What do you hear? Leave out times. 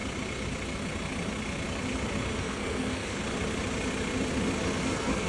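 Steady engine running noise with a faint constant whine, from an Airbus A350-900 being towed by an aircraft tug.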